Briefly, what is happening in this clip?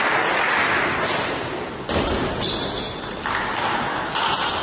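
Table tennis ball being struck back and forth in a rally, sharp pings off the rackets and table, over the noise of the crowd in a large hall.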